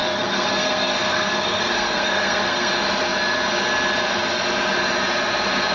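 DoALL FV-2V vertical milling machine running, its 3 hp variable-speed head turning the spindle in the high range with the power quill feeding: a steady whine of several held tones.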